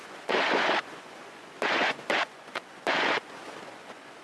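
Short bursts of hiss and static cutting sharply in and out over an aircraft headset intercom and radio, four times, with a few sharp clicks between them.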